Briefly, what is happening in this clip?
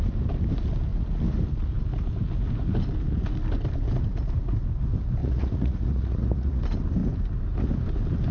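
Wind buffeting the microphone of a GoPro Hero9 on the handlebars of a moving Apollo Explore electric scooter: a loud, steady low rumble.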